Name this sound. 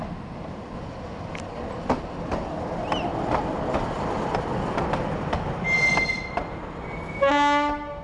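diesel locomotive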